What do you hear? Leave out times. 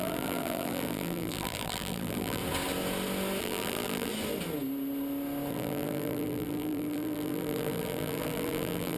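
Geely Panda race car engine heard from inside the cockpit, running hard at steady high revs.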